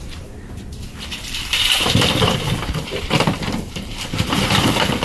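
Boiled crawfish spilling out of a tipped stainless-steel perforated basket onto a paper-covered table: a clatter of many small impacts that starts about one and a half seconds in.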